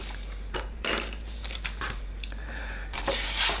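Paper rustling and crinkling as printed instruction sheets are unfolded and laid flat on a cutting mat, with two crisp crackles about a second in.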